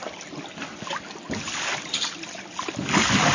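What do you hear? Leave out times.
Pool water splashing and sloshing around a giant inflatable bubble ball as the person inside scrambles, falls and rolls it across the water.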